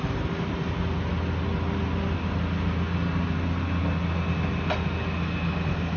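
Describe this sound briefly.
Caterpillar 330CL excavator's C-9 six-cylinder diesel engine idling steadily with a deep, even hum.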